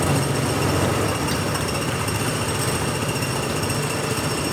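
Small gasoline engine of a Tomorrowland Speedway ride car running under way, a steady rapid putter. A moment of silence breaks it near the end.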